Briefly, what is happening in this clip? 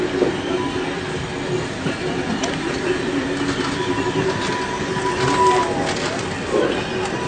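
Train of vintage passenger coaches rolling past, wheels clicking over the rail joints with a steady faint squeal on the curve.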